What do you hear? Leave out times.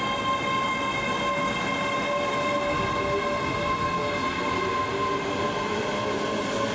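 ScotRail Class 385 electric multiple unit running into the platform.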